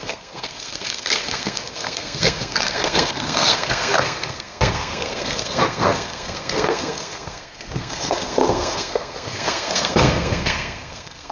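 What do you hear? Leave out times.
Unboxing handling noise: Creality CR-6 SE 3D printer parts and cardboard packing being lifted out of a shipping box.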